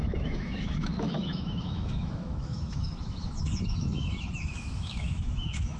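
Birds singing: many short, falling notes, busier from about halfway through, over a low, steady rumble.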